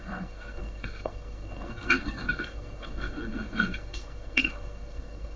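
Knife and fork scraping and clinking on a plate while cutting food, with a busy run of clinks from about two to four and a half seconds in and a sharp clink at the end.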